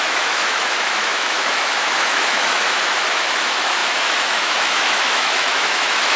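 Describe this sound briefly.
Köprüçay River rushing through white-water rapids.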